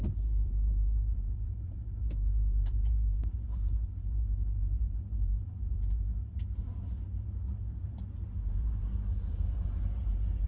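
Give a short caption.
Car engine running steadily at low revs.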